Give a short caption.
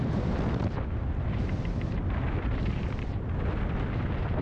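Loud, steady wind rumble on the microphone, with frequent knocks and rattles scattered through it, as from a camera moving fast over rough ground.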